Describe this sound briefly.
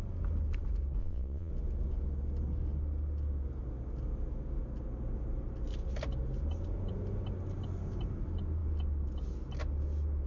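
Inside a car's cabin.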